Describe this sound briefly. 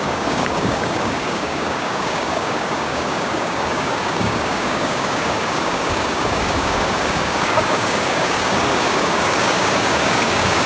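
Shallow river water rushing over rocks in a riffle.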